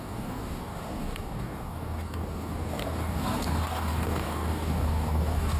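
Wind and road-traffic rumble on a bicycle's handlebar-mounted camera, growing louder about halfway in, with scattered light clicks and rattles from the bike.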